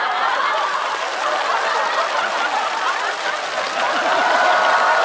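Live audience laughing and applauding together.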